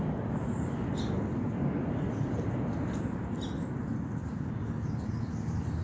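Outdoor backyard ambience: a steady low hum with a few short, high bird chirps scattered through it.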